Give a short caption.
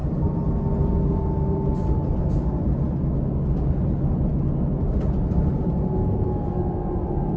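Cabin sound of a New Flyer D40LFR transit bus under way: its Cummins ISL diesel engine and Allison B400R transmission running steadily.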